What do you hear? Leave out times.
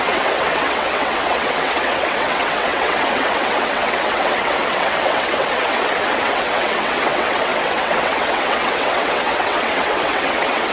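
Steady, even sound of a flowing stream, a relaxation ambience track.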